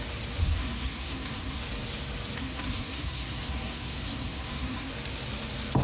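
Vegetables frying gently in a pan, a faint steady sizzle, with a short knock near the end.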